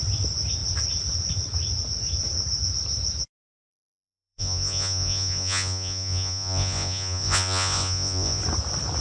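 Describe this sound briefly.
Steady high-pitched insect drone in tropical jungle, with scattered soft rustles and footfalls on leaf litter.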